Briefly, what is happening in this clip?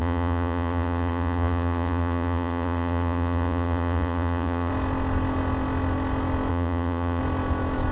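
Honda C70's small single-cylinder four-stroke engine running through an aftermarket banana-shaped ("pisang") exhaust while the bike cruises at a steady speed.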